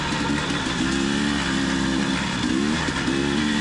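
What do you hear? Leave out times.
Dirt bike engine running at trail speed, its revs rising and falling again and again with the throttle.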